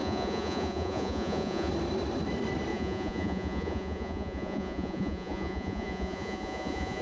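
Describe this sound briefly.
Rhaetian Railway Bernina line electric train rolling into a station, its wheels squealing on the rails in several steady high tones over a low rumble.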